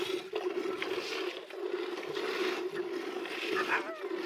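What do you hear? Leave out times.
Jets of milk squirting into a steel bucket as a water buffalo is milked by hand, in a steady rhythm of alternating squeezes.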